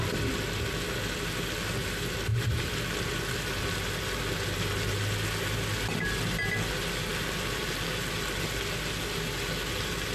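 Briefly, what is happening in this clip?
Turkey pieces and broccoli simmering in a frying pan with a steady, quiet sizzle.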